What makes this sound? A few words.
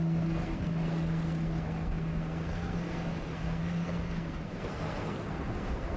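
boat engine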